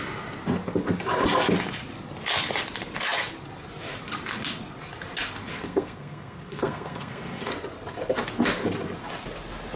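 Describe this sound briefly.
Metal and plastic parts of a disassembled electric drill being handled on a workbench.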